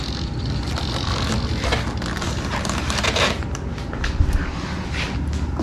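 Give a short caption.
Clicks, knocks and creaks of a foam RC airplane being handled and turned on a table.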